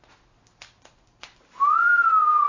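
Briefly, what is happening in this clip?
Clear protective film being handled and its backing peeled off: small clicks and short crinkly rustles.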